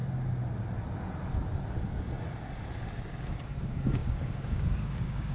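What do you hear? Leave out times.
Nissan Y62 Patrol's V8 running through a Pacemaker exhaust with only a centre muffler and the secondary cats deleted.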